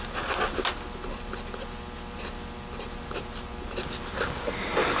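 Pencil writing on a paper notepad: faint, short scratching strokes, a little stronger near the end.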